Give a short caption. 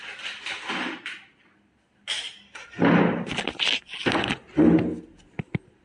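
Clip-on lapel microphone being handled: faint rustling.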